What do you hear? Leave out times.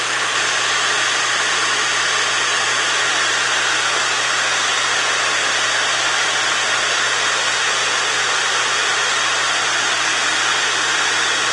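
Steady fan-like whooshing with a faint low hum underneath, from the running Peltier cooling setup.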